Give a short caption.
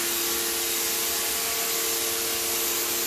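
Electric pressure washer running, its lance jet spraying onto floor tiles: a steady hiss of water over the pump motor's hum.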